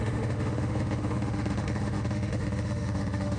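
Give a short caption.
Yamaha 250 hp OX66 V6 two-stroke outboard running steadily on a test stand with its top cowling off, so the engine is heard bare.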